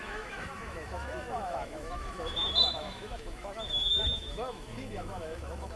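Referee's whistle blown twice in short, steady blasts about a second apart, stopping play, over shouting voices of players on the pitch.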